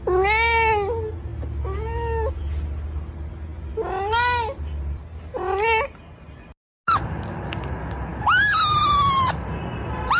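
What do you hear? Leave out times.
Domestic cats and kittens meowing in a run of short clips. Each meow is a separate pitched call that rises and falls.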